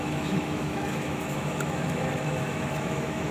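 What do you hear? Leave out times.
Electric pedestal fan running.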